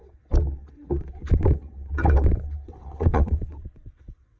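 Wind and handling noise on a handheld camera's microphone: irregular bursts of low rumbling and knocks, stopping abruptly about four seconds in.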